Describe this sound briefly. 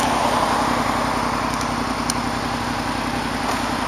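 Sport motorcycle engine idling steadily.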